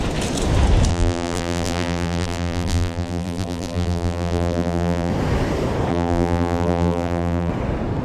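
Waves breaking and washing up a pebble beach, with wind rumbling on the microphone and a few sharp clicks.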